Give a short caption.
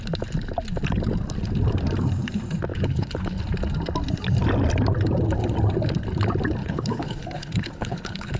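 Scuba diver breathing through a regulator underwater.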